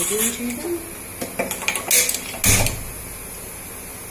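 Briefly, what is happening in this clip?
Gas stove burner being lit under an aluminium pressure cooker.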